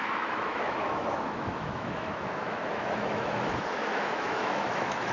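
Steady road traffic noise, an even wash of tyre and engine noise with no single vehicle standing out.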